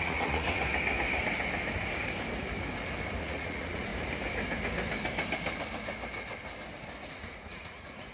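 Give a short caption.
SEPTA Regional Rail electric train passing at speed, its wheels clattering over the rails with a high steady whine above the rumble.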